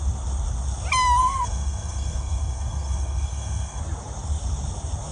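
Tabby-and-white kitten giving one short, high meow about a second in, over a low steady rumble. Near the end several ringing glockenspiel-like chime notes come in.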